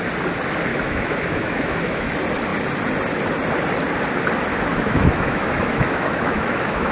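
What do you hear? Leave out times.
Shallow, rocky river water rushing steadily over and around stones in small rapids.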